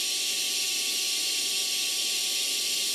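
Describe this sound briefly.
Steam hissing steadily from a 5-inch gauge GWR 14XX live-steam model locomotive, its safety valve blowing off, with faint thin whistling tones over the hiss.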